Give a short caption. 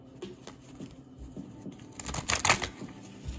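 A deck of oracle cards being shuffled by hand.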